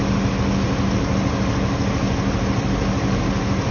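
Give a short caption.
Heavy diesel engine of the lifting crane running steadily under load, a constant low drone, with water pouring off the raised locomotive onto the rocks below as a steady hiss.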